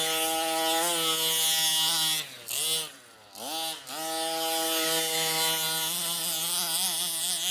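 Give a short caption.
The small two-stroke gas engine of a King Motor T2000 1/5-scale RC truck, revving hard in long steady high-rev runs.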